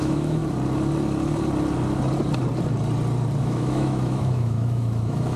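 Motorcycle engine running steadily at low, even revs, loud and close.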